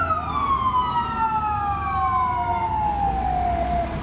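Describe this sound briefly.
Fire engine siren wailing in two overlapping rising-and-falling tones.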